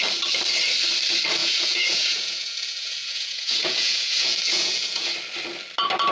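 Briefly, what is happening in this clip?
Metal ladle stirring and scraping onions and whole spices frying in oil in an aluminium pressure cooker, over a steady sizzle.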